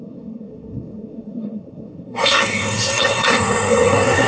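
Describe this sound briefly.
An MD-50 dispensing machine's magnetic-coupling gear pump and motor run with a steady whine while pumping liquid soap into a bottle.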